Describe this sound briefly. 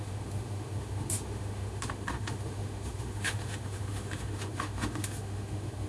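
Scattered light clicks and ticks of a small screwdriver turning out the screws in a plastic laptop base, with the occasional small screw being handled, over a steady low hum.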